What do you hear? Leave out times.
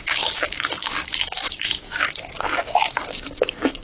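Close-up chewing of a crisp, sauce-coated fried twigim.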